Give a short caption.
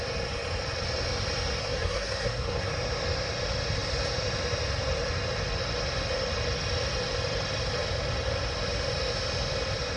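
ÖBB class 1116 Taurus electric locomotive standing with its train, its cooling fans and converters running with a steady hum and whine.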